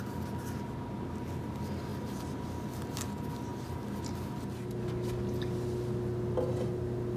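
A cotton sock being stuffed by hand into a small plastic cup: soft fabric rustling with a few faint scrapes and clicks of the cup, over a steady background hum.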